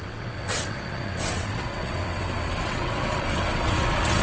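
Small motor scooter riding up a dirt track toward the listener, its engine hum growing steadily louder as it approaches. A sharp click at the very start.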